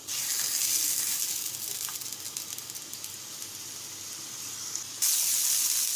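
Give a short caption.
Minced-meat hamburger patty frying in hot oil in a non-stick pan: a steady high sizzle.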